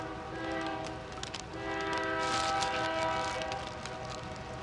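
Union Pacific diesel locomotive's air horn sounding from an approaching train: a long blast of several tones together that ends about one and a half seconds in, then a second, louder long blast. A low rumble runs underneath.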